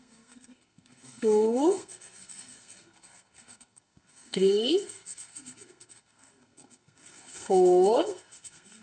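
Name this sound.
marker pen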